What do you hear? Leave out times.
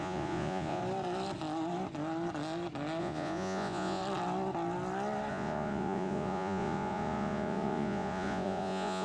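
Side-by-side UTV engine revving hard while the machine spins donuts in mud.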